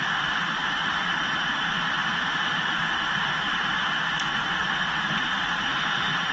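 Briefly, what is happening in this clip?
A few faint, scattered clicks from a lock pick and tension wrench working the pin stack of a Yale Y90S/45 padlock, over a steady hiss.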